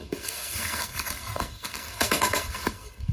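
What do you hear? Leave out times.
Cardboard box flaps and bubble wrap being handled: irregular rustling, crinkling and crackling of plastic packaging as a boxed unit is unwrapped by hand.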